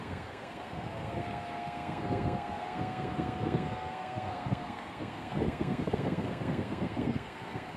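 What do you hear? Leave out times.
Fast river water rushing over rapids, with wind gusting on the microphone.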